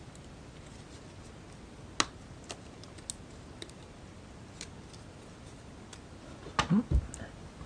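Sparse sharp clicks and light taps of thin laser-cut plywood model-kit parts being handled, the loudest about two seconds in, then a quick cluster of knocks near the end.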